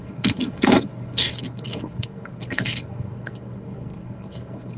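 Small plastic wind-up toys handled and set down on a tabletop: a string of light clicks, knocks and scrapes over about the first three seconds.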